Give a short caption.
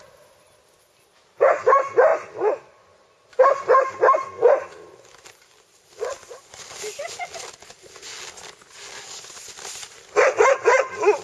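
Chained sled dogs barking in bursts of quick barks, about seven bursts with quieter gaps between them.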